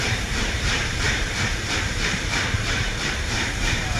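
Carriages of a departing steam-hauled train rolling past close by: a steady rumble and hiss with a faint even pulse about three times a second.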